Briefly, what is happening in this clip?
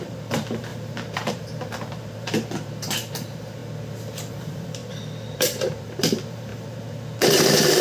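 Plastic clicks and knocks as a Braun hand blender's motor unit is fitted onto its chopper bowl.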